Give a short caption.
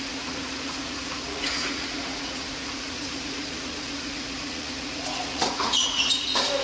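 Steady hum from an indoor tennis hall's ventilation.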